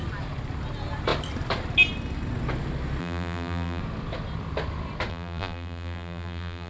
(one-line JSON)
{"title": "新社區果菜市場, Taichung City - Traditional market", "date": "2017-09-19 07:59:00", "description": "Walking in the traditional market, vendors peddling, traffic sound, Binaural recordings, Sony PCM D100+ Soundman OKM II", "latitude": "24.24", "longitude": "120.81", "altitude": "438", "timezone": "Asia/Taipei"}